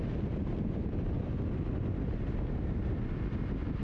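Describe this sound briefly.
Yamaha Ténéré 700's parallel-twin engine running at a steady cruise, its note rising and falling slightly with the throttle, under heavy wind and road noise on the camera microphone.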